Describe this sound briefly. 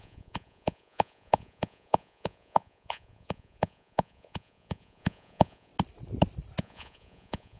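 Wooden pestle pounding spices in a wooden mortar.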